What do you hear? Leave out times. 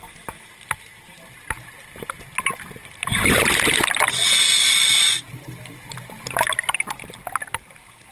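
Scuba regulator breathing underwater.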